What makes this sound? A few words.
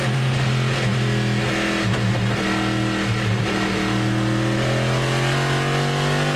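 race car engine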